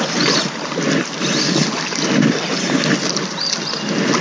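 Wind buffeting the microphone in uneven gusts, with water sloshing, while a hooked trout is played on a fly rod.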